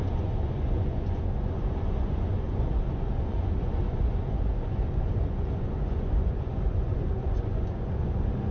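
Steady low rumble of a Volvo semi-truck heard inside the cab while it cruises on the highway: engine drone mixed with road and tyre noise, even in level throughout.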